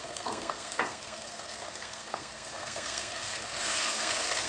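Minced mutton and onion sizzling in hot oil in a clay pot, stirred with a wooden spoon. There is a short knock of the spoon about a second in, and the sizzle grows louder a little under four seconds in as the mince is stirred.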